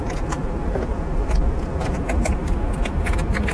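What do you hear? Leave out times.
Foil-lined sauce sachets crinkling and crackling in the hands as a liquid sauce is squeezed out and a powder soup packet is emptied into a paper cup.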